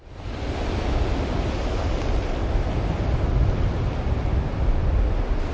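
Ocean surf breaking along a rocky shore, a steady wash of noise, with onshore wind rumbling on the microphone. It fades in over the first half second.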